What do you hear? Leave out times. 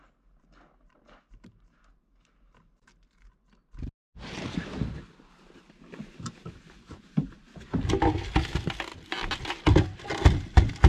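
A frozen plastic poultry waterer being struck and twisted by a gloved hand to break the ice and loosen its base: rapid hard knocks mixed with the cracking and crunching of ice, after a quiet start of faint clicks.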